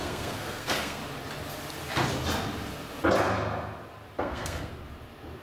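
Elevator's stainless steel sliding doors knocking and clunking, with four sharp knocks about a second apart, the loudest about three seconds in.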